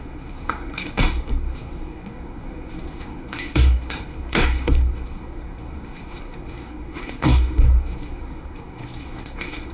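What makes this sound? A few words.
trading cards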